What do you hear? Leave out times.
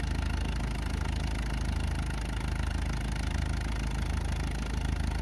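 Case CC tractor's four-cylinder engine running steadily with a regular low beat while it drives a belt-driven brake fan through its flat belt.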